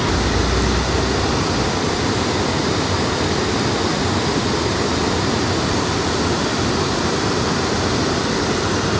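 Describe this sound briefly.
Steady rush of flowing stream water, an even hiss at a constant level.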